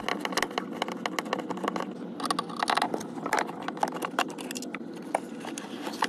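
Screwdriver working out the mounting screws of a wall-mounted Zamp solar charge controller, and the unit being pried loose: irregular sharp clicks and scrapes, thickest in the first half and thinning out toward the end.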